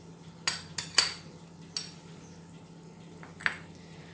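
A metal spoon clinks and scrapes against a small ceramic bowl as diced green pepper is tipped out of it. There are several sharp clinks, the loudest about a second in.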